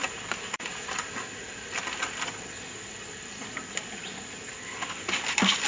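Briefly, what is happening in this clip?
Scattered rustling and clicking of a foil milk-powder packet, a plastic bottle and steel cups being handled, over a steady high-pitched hiss.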